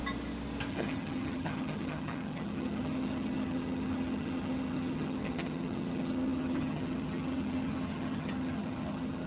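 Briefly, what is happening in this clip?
Excavator's diesel engine running steadily, heard from inside the cab, its hum shifting in pitch a couple of times as the operator works the hydraulics. Occasional knocks and clanks come through.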